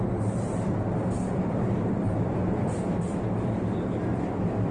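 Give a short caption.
Airless paint spraying in a spray booth: a steady, loud mechanical rumble with a low hum, broken now and then by short high hisses.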